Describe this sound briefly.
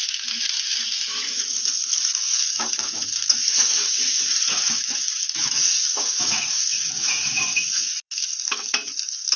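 Rice and vegetables sizzling in hot oil in a metal kadai, stir-fried as bhat bhaja, with a steady hiss throughout. A flat metal spatula scrapes and tosses the rice against the pan in quick, irregular strokes.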